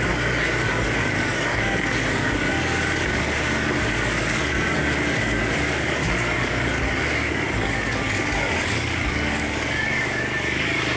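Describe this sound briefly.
Motorcycle engine running steadily while riding along at an even pace.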